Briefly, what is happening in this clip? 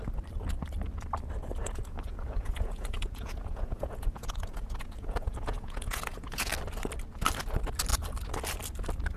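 Close-miked eating sounds.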